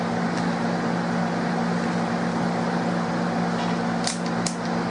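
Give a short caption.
Steady mechanical hum with a low drone, the sound of a running motor such as a fan or air conditioner.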